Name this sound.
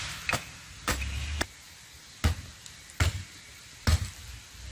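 chopping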